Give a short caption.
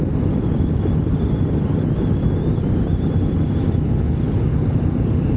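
KTM 890 Adventure R's parallel-twin engine running steadily at cruising speed, with wind rushing over the rider's microphone. The level holds steady throughout, with no gear changes or revving.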